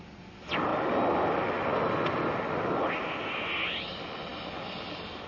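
Shortwave radio receiver being tuned between stations, giving static and hiss with no programme audible. A quick tuning sweep comes about half a second in and brings strong static, and a rising whistle follows about two and a half to three and a half seconds in. The static then drops to a softer hiss.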